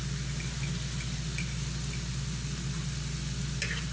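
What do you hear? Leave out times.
Churro dough rings frying in a pan of hot oil: a soft sizzle with scattered small crackles over a steady low hum.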